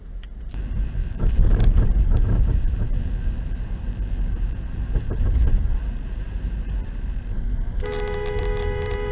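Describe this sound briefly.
Steady low rumble of road and engine noise heard from inside a moving car.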